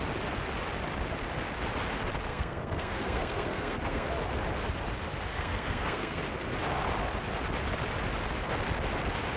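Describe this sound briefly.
Steady, loud rushing wind noise battering a GoPro Hero4 Session's microphone on a motorcycle at highway speed; the wind drowns out any engine sound.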